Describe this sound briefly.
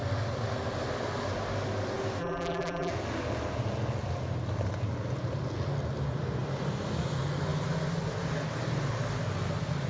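A field of dirt late model race cars' V8 engines running hard together around a dirt oval, a loud, steady, deep drone.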